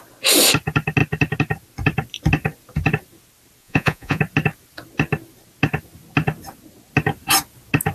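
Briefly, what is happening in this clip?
Computer mouse and keyboard clicks, short and irregular.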